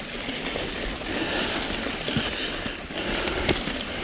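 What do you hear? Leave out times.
Mountain bike rolling along a dirt singletrack: steady tyre and wind noise on the mic.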